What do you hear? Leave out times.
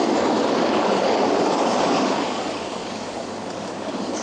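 Sea surging against a rocky shore.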